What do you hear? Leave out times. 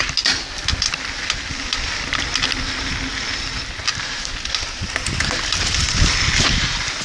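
Mountain bike ridden fast over a dirt singletrack: a steady run of irregular rattles and clicks from the bike jolting over bumps, over the rumble of the tyres on the dirt.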